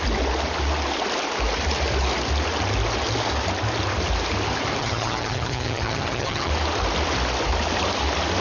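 Shallow river water rushing over a rocky riffle close to the microphone, a steady, unbroken wash of water noise.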